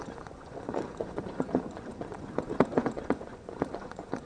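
Shetland pony trotting in harness, pulling a driving carriage: a quick, irregular run of hoofbeats and clatter.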